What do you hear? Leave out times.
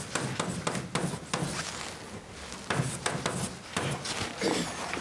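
Chalk tapping and scraping on a blackboard as single digits are written.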